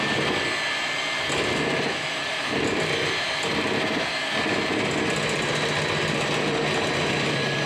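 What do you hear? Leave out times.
Black+Decker electric hand mixer running steadily, its beaters whirring through thick cake batter in a glass bowl.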